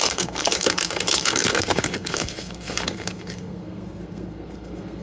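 Crinkling of a trading-card pack's wrapper being handled and torn, a rapid crackle that stops about three and a half seconds in.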